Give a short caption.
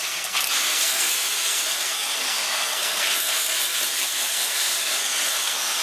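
Electric rotary hammer with a pointed chisel bit, hammering without a break into a stone wall to chip out the lime mortar between the stones.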